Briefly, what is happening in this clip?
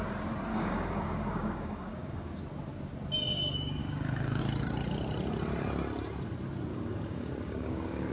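A vehicle engine running steadily.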